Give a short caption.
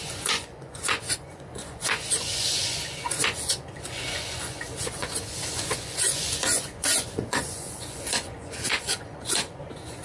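Kitchen knife cutting squash on a wooden cutting board: irregular sharp knocks of the blade hitting the board, with some scraping between them.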